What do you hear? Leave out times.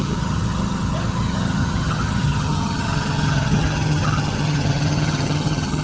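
Small engine of a walk-behind shed mover running steadily as it tows a portable building across grass.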